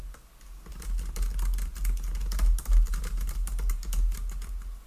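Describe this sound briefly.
Fast, irregular typing on a computer keyboard, picked up by a desk microphone.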